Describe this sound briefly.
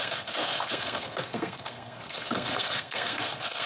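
Packaging being handled: a cardboard box opened, with paper rustling and crinkling and irregular light taps and clicks.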